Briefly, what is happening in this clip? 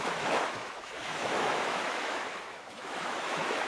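Small waves lapping and washing onto a shore.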